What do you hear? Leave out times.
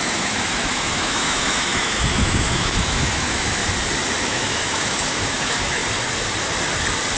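Waterfall plunging into a rocky pool: a steady rush of falling water.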